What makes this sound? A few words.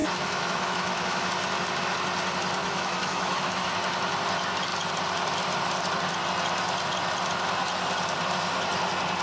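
dredger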